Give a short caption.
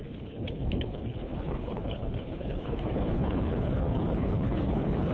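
Wind rush on the microphone of a camera carried on a moving mountain bike, mixed with tyre noise on a dirt trail and the odd knock and rattle from the bike.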